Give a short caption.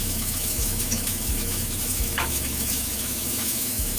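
Garlic, shallots and chilli sizzling as they fry in hot oil in a frying pan, with a steady hiss and occasional sharp little clicks as more pieces are dropped in.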